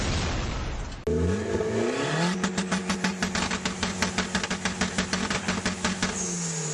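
A car engine revving: a loud hiss for about a second and a half, then the engine rises and is held at steady high revs with a rapid crackle, dropping back near the end before cutting off suddenly.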